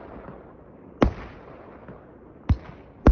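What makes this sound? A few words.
firework cake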